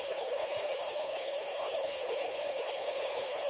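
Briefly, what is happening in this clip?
Ham radio receiver's speaker giving steady, loud FM static hiss between the crew's replies, with no station coming through on the space station's downlink frequency.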